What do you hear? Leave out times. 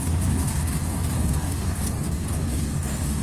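Pontiac Ventura II's engine idling with a steady, deep exhaust rumble as the car creeps past at walking pace.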